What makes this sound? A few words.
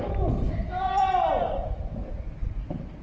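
padel ball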